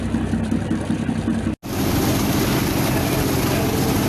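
Ship's engine running steadily, a low hum heard from on deck. It cuts off abruptly about two seconds in. Then the engine resumes with the rush of churning propeller wash alongside the hull.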